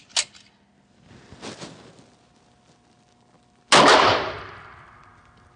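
Two sharp metallic clicks as the Star B 9mm pistol's slide is worked after clearing a stovepipe jam, then about four seconds in a single loud 9mm pistol shot whose report rings and dies away over about a second in the enclosed shooting bay.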